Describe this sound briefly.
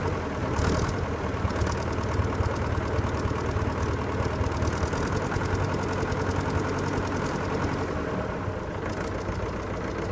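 1958 Fordson Power Major tractor's four-cylinder diesel engine running at idle.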